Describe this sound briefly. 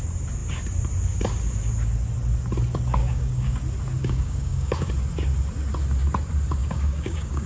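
Footsteps on a walking path.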